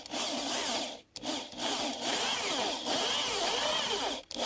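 Corded electric drill boring a starter hole into overhead wooden framing, the motor whining under load. It runs in three spells, stopping briefly twice.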